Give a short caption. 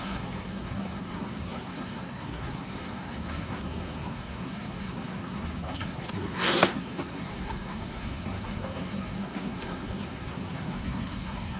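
Water trickling and pouring steadily into a fish pond.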